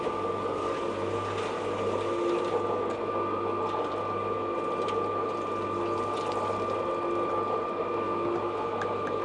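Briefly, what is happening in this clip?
Small electric cement mixer running: a steady motor hum with a rattle from the drum gearing, and water sloshing in the turning drum as it is poured in.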